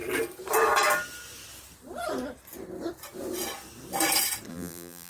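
Stainless steel food bowl being pushed and knocked about on paving stones by puppies, clattering and scraping loudly twice, about half a second in and near the end. Small puppy vocal sounds come in between.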